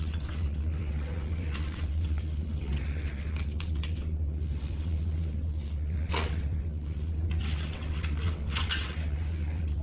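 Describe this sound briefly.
Plastic packaging and a catheter kit tray being handled: scattered light clicks, taps and crinkles over a steady low hum.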